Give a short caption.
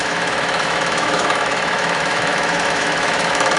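Home-movie film projector running, a steady mechanical whirr and rattle at an even pitch.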